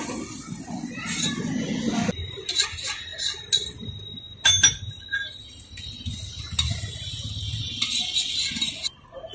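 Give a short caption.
Metal spatula scraping and clanking on a dosa tawa as a dosa is cut, rolled and the griddle scraped clean.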